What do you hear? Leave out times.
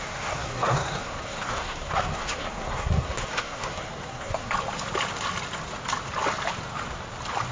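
Bare feet wading through a shallow, muddy stream: light, irregular splashes and sloshes of water.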